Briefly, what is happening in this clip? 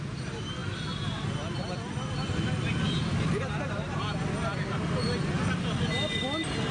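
Busy street traffic, with vehicle horns honking briefly several times over the steady rumble of engines and many people's overlapping chatter.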